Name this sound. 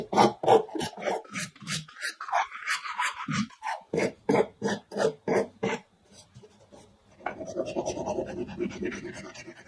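scraping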